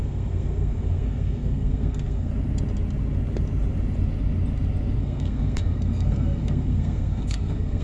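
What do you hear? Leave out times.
Kobelco excavator's diesel engine running steadily, heard from inside the operator's cab.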